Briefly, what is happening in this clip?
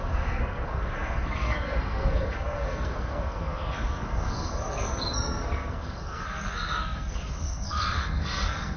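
Birds calling and chirping around a pond, many short calls scattered throughout, over a steady low rumble.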